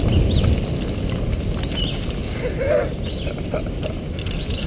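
Mountain bike rolling down a dirt forest trail: a steady low rumble of tyres on the ground, with scattered clicks and rattles from the bike over roots and bumps.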